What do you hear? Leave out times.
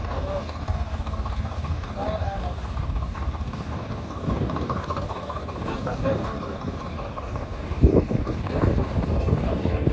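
A vehicle engine running steadily, heard from on board.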